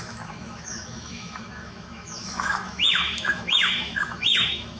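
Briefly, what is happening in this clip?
Bird chirping: faint high chirps throughout.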